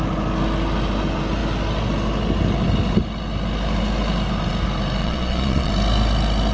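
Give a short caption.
John Deere 310J backhoe's four-cylinder diesel running.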